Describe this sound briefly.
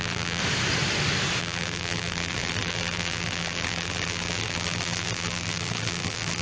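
Steady rushing of river water pouring over a weir under a bridge, an even wash of noise without breaks.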